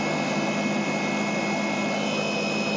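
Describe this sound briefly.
Helicopter in steady flight heard from inside the cabin: constant engine and rotor noise with several steady whining tones layered over it.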